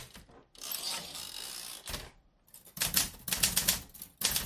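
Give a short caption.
Typewriter typing.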